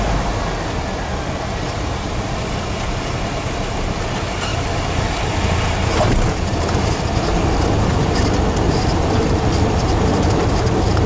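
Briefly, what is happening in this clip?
Light single-engine airplane's engine and propeller droning inside the cabin, with wind noise, on a landing approach.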